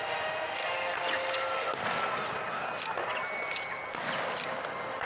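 Aerial firework shells bursting: five sharp bangs, roughly one a second.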